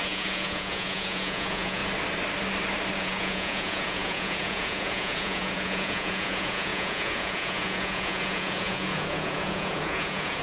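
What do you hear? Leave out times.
Machinery of a snack pellet production line running: a loud, steady mechanical drone with a low hum underneath, from the dryer and the vibrating tray conveyor carrying corn-ring pellets.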